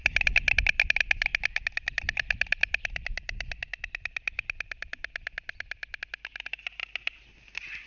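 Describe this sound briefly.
White storks clattering their bills in rapid runs of clicks, a sound these birds make instead of calls.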